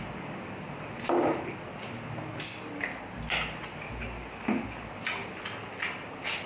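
Close-up eating sounds: a series of short, sharp smacks and clicks of chewing. The loudest knock comes about a second in.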